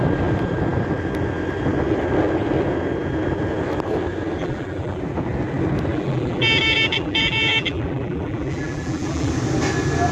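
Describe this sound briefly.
Steady engine, road and wind noise of a small motor vehicle riding along a road.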